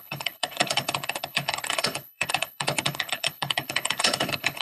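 Typing on a laptop keyboard: a quick, irregular run of key clicks with a couple of short pauses, stopping abruptly near the end.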